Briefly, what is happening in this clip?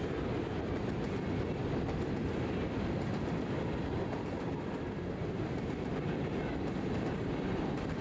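Norfolk Southern coal train's hopper cars rolling steadily past, close by: the continuous loud noise of steel wheels running on the rails.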